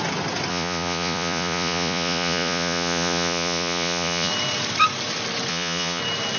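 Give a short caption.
Jet engines of Air Force One, a Boeing 747, running as it taxis: a steady rushing noise.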